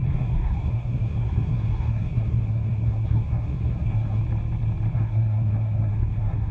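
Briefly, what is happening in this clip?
Motorcycle engine running steadily at road speed, heard from the bike itself, with wind and road noise over it. Its pitch and strength shift slightly now and then with the throttle.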